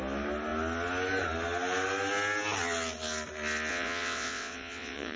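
Yamaha MT-10 superbike's crossplane inline-four accelerating hard past, its engine note climbing through each gear and dropping sharply at three quick upshifts.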